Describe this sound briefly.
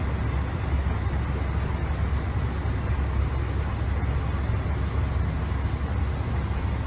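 Steady rushing flight-deck noise of an airliner in cruise: airflow over the fuselage and engine hum, heaviest in the low end and unchanging throughout.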